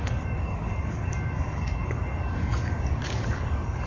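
Low, steady rumble of an approaching Norfolk Southern freight train's GE diesel locomotives (Dash 9s and an ES44), still some way off, with faint steady high tones above it.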